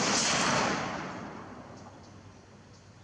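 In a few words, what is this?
rifle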